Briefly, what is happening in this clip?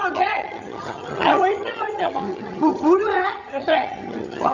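Speech: several voices talking back and forth.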